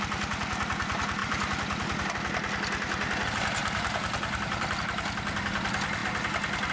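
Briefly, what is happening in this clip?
The Yanmar single-cylinder diesel engine of a Quick G1000 two-wheel hand tractor running steadily and evenly under load as it drags a levelling board through paddy mud.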